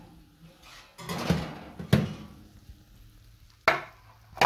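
Metal baking pan of roasted chicken drumsticks being pulled from the oven and handled: scraping against the wire oven rack, a knock, and two loud sharp clanks of metal near the end.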